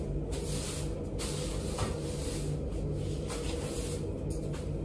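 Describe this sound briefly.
A steady low hum with faint rustling and shuffling as someone moves about close by.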